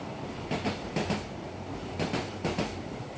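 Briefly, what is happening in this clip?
Container flat wagons of a long freight train rolling past at speed: a steady rumble of steel wheels on rail, with a rhythmic clickety-clack as the wheelsets cross rail joints, the knocks coming in quick pairs over and over.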